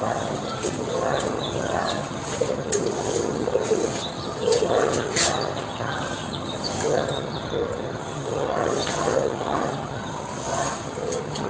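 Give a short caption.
Domestic pigeons cooing: faint, low, burbling coos repeated at irregular intervals.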